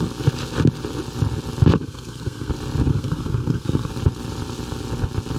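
Handheld microphones being handled and lifted: three soft knocks and some rustling over a low steady background noise.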